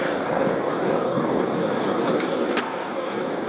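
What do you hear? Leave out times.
Skateboard wheels rolling steadily over asphalt, broken by repeated sharp clacks of the board popping and landing tricks.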